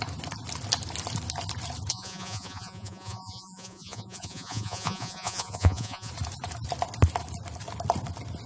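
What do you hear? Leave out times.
A hand beating thick gram-flour (besan) batter in a bowl, with irregular wet slaps and squelches.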